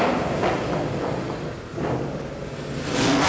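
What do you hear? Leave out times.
Car engines revving as cars drive past one after another, with several loud rev surges over a low engine drone, echoing in a concrete parking garage.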